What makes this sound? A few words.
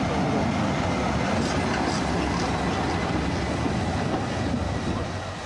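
locomotive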